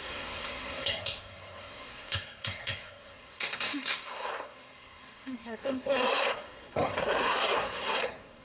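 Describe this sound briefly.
A metal spoon stirs and scrapes diced onions, bell peppers and garlic around a cast-iron pot in irregular strokes, over a steady sizzle as the vegetables sauté.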